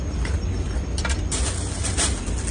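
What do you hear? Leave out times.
Outdoor ambience.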